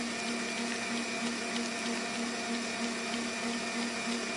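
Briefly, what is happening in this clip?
Electric stand mixer running steadily as it whips egg whites for a sponge cake.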